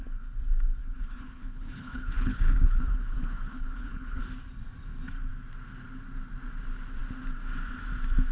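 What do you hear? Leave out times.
Wind rushing over an action camera's microphone while skiing downhill, with the hiss of skis sliding on groomed snow. The rush swells and eases several times.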